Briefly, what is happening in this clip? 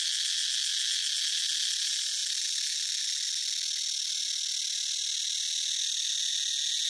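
Cicadas singing.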